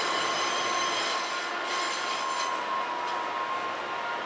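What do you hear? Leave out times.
A CSX diesel locomotive passes at the head of a double-stack container train.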